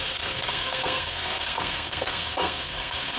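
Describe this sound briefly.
Onion, garlic and spring onion sizzling in hot oil in a kadai while a metal spatula stirs them, scraping and clinking against the pan at irregular intervals.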